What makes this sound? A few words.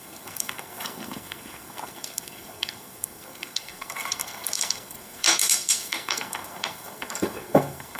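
beads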